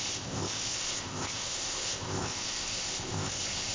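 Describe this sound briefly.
Compressed air hissing from a trigger-type tire inflator with a dial gauge into a golf cart tire's valve stem, inflating it toward 22 psi. A long steady hiss broken by two short pauses.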